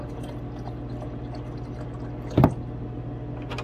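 Nitric acid poured from a plastic jug into a glass beaker of hydrochloric acid and silver scrap, a trickling liquid pour over a steady low hum. A single sharp knock, the loudest sound, comes about two-thirds of the way through, with a smaller click near the end.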